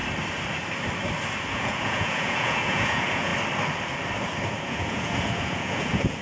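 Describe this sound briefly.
Passenger express train running at speed, heard from inside a sleeper coach: a steady rumble and rattle of the wheels on the rails with rushing air.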